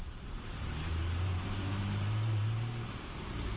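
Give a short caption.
12-valve 5.9 Cummins turbo diesel pulling the truck along, its engine note stepping up and down in pitch.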